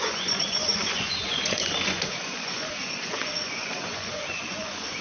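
Woodland birdsong, with bicycle tyres crunching on gravel as a loaded bikepacking bike rides past, and one sharp click about one and a half seconds in.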